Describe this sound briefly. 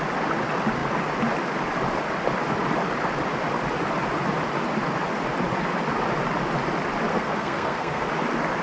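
Small woodland trout stream running over a riffle: a steady, even rush of flowing water.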